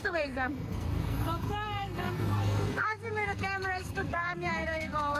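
A voice speaking throughout, in words that were not transcribed, over a steady low vehicle rumble. The sound cuts in suddenly just after the start.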